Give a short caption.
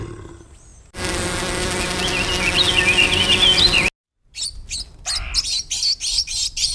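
A string of different animals' calls in short clips, one after another with brief gaps between them.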